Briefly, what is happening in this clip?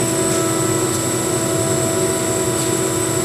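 Steady electric-motor hum of a COMAC three-roll profile-bending machine's hydraulic unit and roll drive running, the rolls turning slowly to back the square tubing up to its programmed retract position. The drone holds an even pitch and level throughout.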